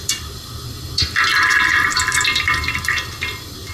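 Cooking oil poured from a bottle into an empty metal karahi: a splashing pour lasting about two seconds that tapers into a few drips, with a single click just before it.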